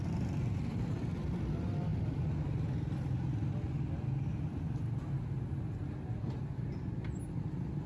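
Street traffic dominated by the steady low running of small motorcycle engines, including a motorcycle loader rickshaw with a cart riding close by. A few faint clicks sound in the middle.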